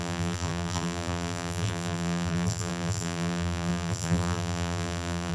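About half a dozen faint clicks from a computer mouse and keyboard, scattered irregularly over a steady low hum.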